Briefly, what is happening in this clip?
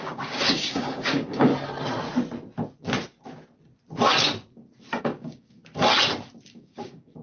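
A half-inch bead molding plane cutting a bead along the edge of a cherry board.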